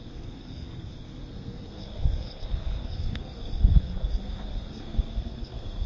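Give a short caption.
Insects chirping in a steady high drone.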